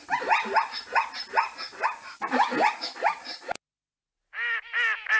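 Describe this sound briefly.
A run of animal calls. First young calves give a string of bleating calls.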